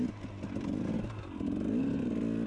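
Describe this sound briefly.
Off-road motorcycle engine revving up and down as it is ridden.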